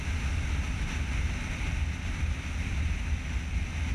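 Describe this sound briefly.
Steady road and wind noise of a car travelling at highway speed: a constant low rumble with a hiss above it, unchanging throughout.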